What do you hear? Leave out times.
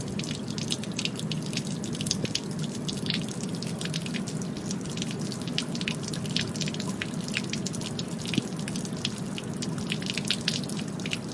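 A steady stream of water pouring from the transom drain of a Mako Pro Skiff's hull and splattering on concrete, with continuous irregular spattering: the water is draining out of the hull, the sign of the water getting into it.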